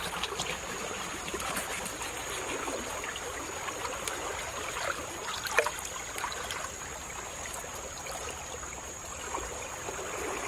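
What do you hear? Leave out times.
Shallow stream running steadily over rocks, with splashes and sloshes now and then as a plucked whole chicken is washed and handled in the water.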